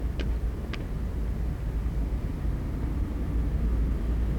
Berlin: Vermessungspunkt Friedelstraße / Maybachufer - Klangvermessung Kreuzkölln ::: 02.12.2010 ::: 19:26